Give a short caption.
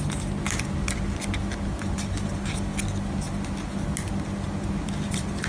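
Paper and cardboard packaging being handled as the Apple Watch charging cable is unwrapped: scattered small clicks and short rustles.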